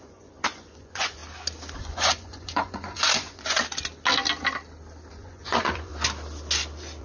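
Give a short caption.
Irregular sharp knocks and clicks, like hand work with tools on wood or bamboo, at an uneven pace with short pauses. A steady low hum runs underneath.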